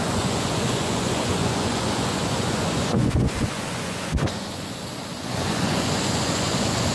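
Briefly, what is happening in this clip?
Water pouring over a small weir into a foaming stream, a steady rushing hiss.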